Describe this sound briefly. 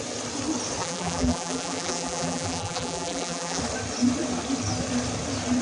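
Mixed small-fish curry with tomato simmering in a covered kadai: a steady sizzle and bubble with occasional small pops and clicks.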